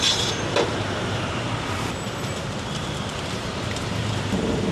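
Steady hum of road traffic, with a couple of sharp clacks in the first second and an engine growing louder near the end.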